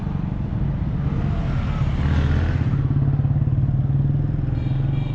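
Street traffic close by: a motor vehicle engine running with a steady low hum, and a louder rush about two seconds in.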